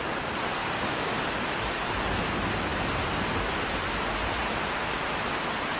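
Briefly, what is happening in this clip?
Steady rain falling.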